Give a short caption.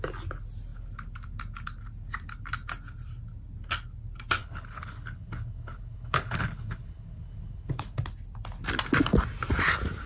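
A plastic toy foam-dart crossbow being handled and loaded: irregular sharp plastic clicks and snaps, with short bursts of handling rustle.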